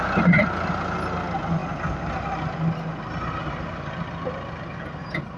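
Massey Ferguson 375 tractor's diesel engine running as it pulls a disc plough through sandy soil, fading as the tractor moves away. A sharp knock about half a second in.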